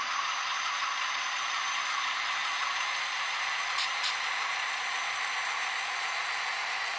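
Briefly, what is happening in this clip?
HO-scale model diesel locomotives running past close by on the layout track, giving a rattling, clattering running noise with a steady high whine.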